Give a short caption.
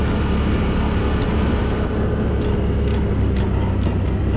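Quad bike (ATV) engine running steadily as it rides over a dirt track, heard from the rider's own machine, a continuous low drone with no clear revving.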